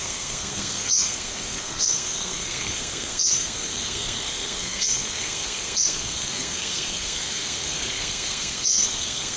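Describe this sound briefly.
Outdoor ambience: a steady, high insect drone.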